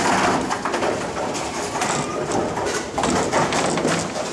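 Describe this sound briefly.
Bowling-alley din: a bowling ball rolling down the lane and pins being knocked, with several sharp knocks over a steady clatter and people's voices in the background.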